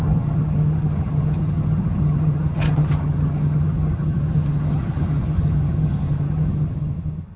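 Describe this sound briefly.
Steady, loud low rumble.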